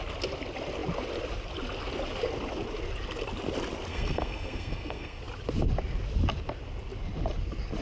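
Footsteps on riverbank rocks and dirt over a steady hiss of wind and water, with a heavy thump about five and a half seconds in and a few sharper knocks near the end.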